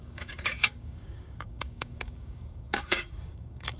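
Sharp clicks and light taps of hands working items at a mess-kit pot set on a camp stove: a cluster about half a second in, single ticks over the next second and a half, another cluster about three seconds in, and a few more near the end.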